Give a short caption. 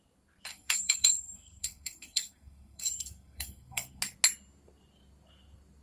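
Metal parts of a Hammerhead Flanker 1000 spinning reel clicking and clinking together as the spool and reel body are handled.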